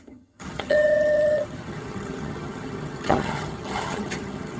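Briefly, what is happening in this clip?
Macintosh SE powering up.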